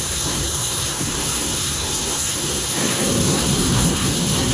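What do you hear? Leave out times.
CNC oxy-fuel gas cutting torch burning through thick steel plate: a steady hiss of the gas jet.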